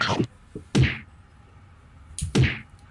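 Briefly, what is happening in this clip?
A quick, irregular run of about six sharp whacks as a cat swats with its paw at a dog from inside a cardboard box.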